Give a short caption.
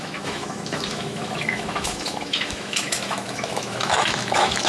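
Egg frying in hot bacon grease on an electric griddle plate: a steady sizzle with scattered small pops and crackles.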